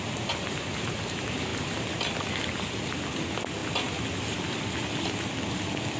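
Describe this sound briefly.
Wood fire under a large cooking pot crackling and hissing steadily.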